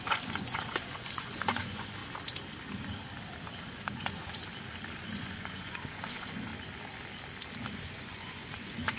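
Eggs frying in oil in a metal mess tin over a small burner stove: a steady sizzle with scattered pops and crackles.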